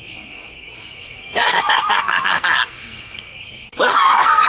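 Crickets chirping, about three chirps a second, over a steady insect trill. A person's voice cuts in loudly twice, about one and a half seconds in and again near the end, with short rhythmic bursts like laughter.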